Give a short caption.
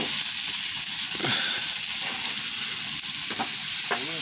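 Chopped tomatoes, onions and green peppers sizzling steadily in a frying pan, with a wooden spatula stirring them and knocking against the pan now and then.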